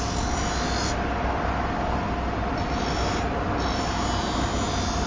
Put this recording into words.
a man sharpening restaurant knives on an electric grinder (sony d50 internal mics)